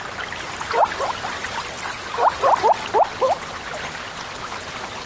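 Gambel's quail calling: short rising call notes, one about a second in, then a quick run of about five a couple of seconds later, over a low steady hiss.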